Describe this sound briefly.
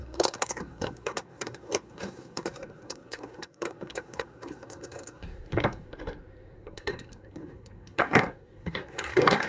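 Steel hand tools clinking and knocking against a metal needle nozzle clamped in a bench vise as it is worked loose with a spanner and pliers: many sharp metallic clicks and clatters, some louder knocks, over a faint steady hum.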